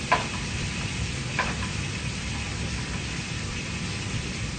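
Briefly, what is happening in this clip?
Food sizzling steadily in a frying pan.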